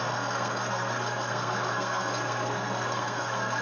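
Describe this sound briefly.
Metal lathe boring out a turbocharger compressor housing: the boring bar's insert cutting steadily inside the spinning housing, with a continuous squealing cutting noise over the lathe's running hum.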